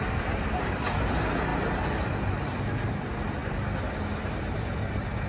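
Diesel semi truck pulling a loaded car-carrier trailer along the road: a steady engine hum under road and tyre noise.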